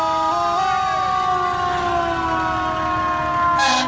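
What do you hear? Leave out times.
Sirens on passing fire trucks, several pitches at once sliding slowly down as they wind down.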